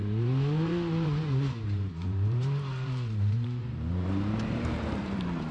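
Off-road side-by-side engine revving up and down in repeated throttle bursts, pitch rising and falling about once a second, as the vehicle works its way up a steep rock climb.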